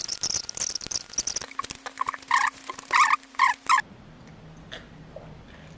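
Fast-forwarded talk and eating noises: a squeaky, chipmunk-like chattering voice over rapid clicks, cutting off suddenly about three and a half seconds in. After that there is quiet room tone with a faint low hum.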